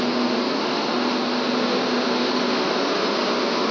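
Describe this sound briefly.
Mercedes-Benz OH1626 intercity coach moving slowly past at close range, running with a steady, even drone.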